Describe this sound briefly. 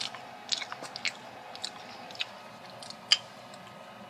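A crunchy chocolate chip cookie being chewed: scattered sharp crunches and mouth clicks.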